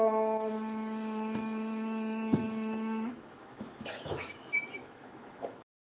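A single steady pitched drone, held at one note at the close of a Sanskrit chant, stops abruptly about three seconds in. Faint clicks and small handling noises follow until the audio cuts off just before the end.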